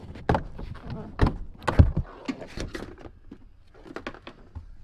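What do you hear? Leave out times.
Plastic interior C-pillar trim panel of a car being pulled loose by hand: a run of sharp clicks and knocks as its clips pop free, with plastic scraping and rubbing in between.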